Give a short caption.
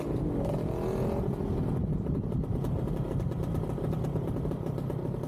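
Motorcycle engine running under way, a steady drone over low wind rumble.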